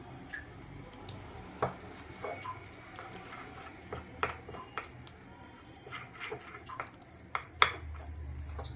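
Metal spoon stirring flour and water into a batter in a glass bowl, with irregular clinks of the spoon against the glass and soft scraping between them. The sharpest clink comes near the end.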